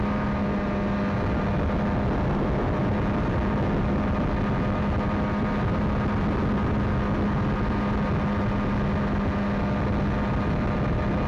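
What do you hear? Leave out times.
Arctic Cat snowmobile engines running steadily at riding speed, heard from on board a sled.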